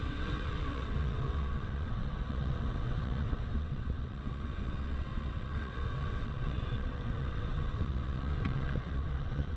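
Bajaj Pulsar RS200 motorcycle riding on the road, its single-cylinder engine running under a heavy rumble of wind on the microphone. The engine note falls about half a second in.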